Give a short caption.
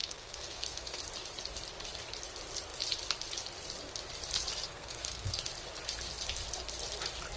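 Water spraying from the arms of a homemade PVC-pipe rotating fountain and falling back as a shower of droplets onto a muddy puddle: a steady hiss full of small splashes.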